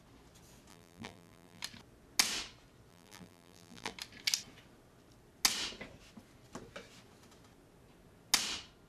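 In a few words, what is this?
air rifle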